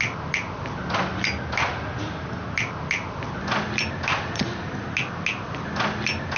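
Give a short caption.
A looped rhythm built from sharp clicks and snap-like taps.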